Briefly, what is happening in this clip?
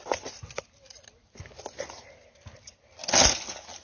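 Footsteps through dry brush: sneakers crunching on dead leaves and snapping dry twigs in irregular crackles.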